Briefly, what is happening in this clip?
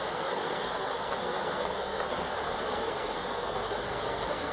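Oak Creek's shallow riffles rushing steadily over and around boulders.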